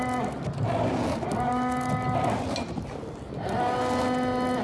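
Windshield wiper blades sweeping across wet glass, each sweep giving a pitched, squealing hum that lasts about a second. This happens three times, about two seconds apart.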